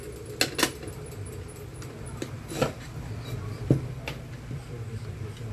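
Scattered metal clinks and taps, about five sharp ones with the loudest about three and a half seconds in, as a screwdriver works on and knocks against a metal pressure cooker lid, over a steady low background hum.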